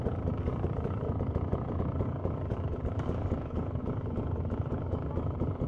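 Dirt bike engines running: one idles steadily close by while other dirt bikes ride up the trail toward it.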